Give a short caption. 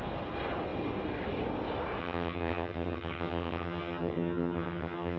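Airliner's jet engines running with a steady roar and a thin high whine, growing steadily louder over about half a minute.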